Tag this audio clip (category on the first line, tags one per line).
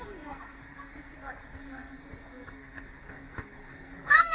Soundscapes > Nature
field-recording
soundscape
raspberry-pi
natural-soundscape
Dendrophone
phenological-recording
modified-soundscape
nature
alice-holt-forest
artistic-intervention
sound-installation
data-to-sound
weather-data